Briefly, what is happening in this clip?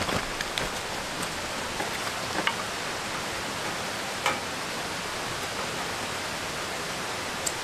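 Wood campfire burning.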